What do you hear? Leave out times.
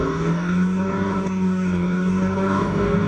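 Onboard sound of a Locost race car's engine running hard at high revs.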